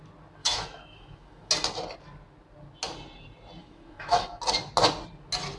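Slotted metal spatula scraping and knocking against a large aluminium karahi as frying chicken pieces are stirred and turned. There are about a dozen strokes, a few in the first half and then in quick succession, some with a short metallic ring.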